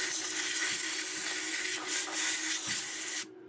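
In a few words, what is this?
compressed air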